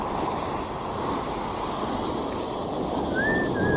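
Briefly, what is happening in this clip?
Sea surf breaking and washing over shoreline rocks, with wind buffeting the microphone, swelling and easing.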